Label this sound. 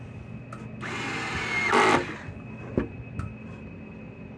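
electric screwdriver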